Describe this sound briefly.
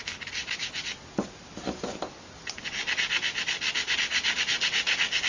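A square NuPastel hard pastel stick scratching across paper in rapid hatching strokes.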